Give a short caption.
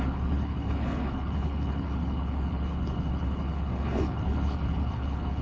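Crane's engine idling steadily, with a few light knocks from the track roller being handled.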